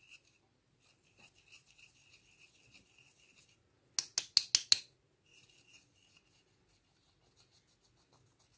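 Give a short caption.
Plastic stick scraping and crushing pressed powder makeup in its compact pan.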